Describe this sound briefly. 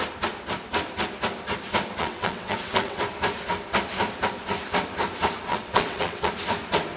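Steam locomotive approaching, its exhaust chuffing in a quick, even beat over a hiss of steam, growing steadily louder as it comes closer.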